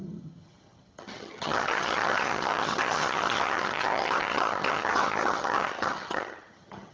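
A held chord on a brass instrument with keyboard ends about half a second in. Then the congregation applauds for about five seconds, tapering off near the end.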